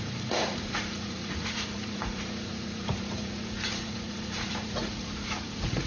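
Kitchen handling sounds at the pot: one sharp click a little under half a second in, then faint scattered ticks over a steady low hum.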